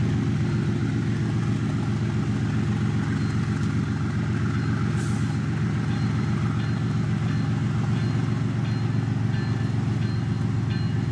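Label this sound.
train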